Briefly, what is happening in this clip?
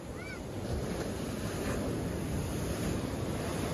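Ocean surf breaking on the beach.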